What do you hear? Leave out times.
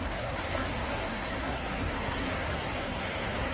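Steady rushing noise of muddy floodwater runoff flowing across a dirt track, mixed with wind buffeting the microphone.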